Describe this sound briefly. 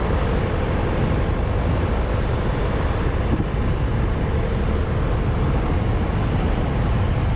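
Steady rush of wind and road noise from a motorcycle underway, with a faint steady hum.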